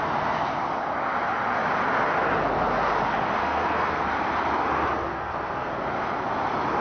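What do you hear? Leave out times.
Heavy lorries and cars passing on a dual carriageway: a continuous rush of tyre and engine noise that swells and fades as each vehicle goes by.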